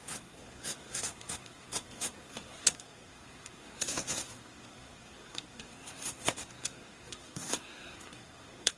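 Utility knife cutting away excess cardboard: irregular short scraping cuts and sharp clicks, with a cluster of strokes about four seconds in.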